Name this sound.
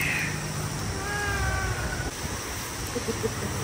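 cat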